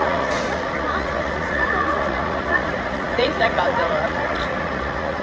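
Arena crowd chatter over the steady rumble of a large vehicle engine as the tracked Megasaurus machine drives across the dirt floor, with a few voices calling out about halfway through.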